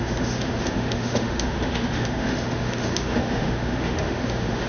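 Light, scattered clicks and taps of a tin can being handled and emptied at the rim of a steel pot, over a steady low hum.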